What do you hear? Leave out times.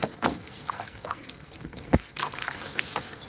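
Water splashing and dripping as hands work a fish trap in shallow water, with irregular sharp splashes and knocks.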